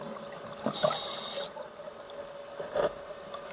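A scuba diver breathing through a regulator, heard underwater: a hiss of air about half a second in and short bubbling sounds, over a faint steady hum.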